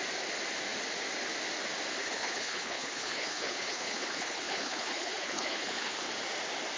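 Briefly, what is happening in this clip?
Shallow mountain river flowing steadily over a pebble bed and small riffles, an even, unbroken rush of water.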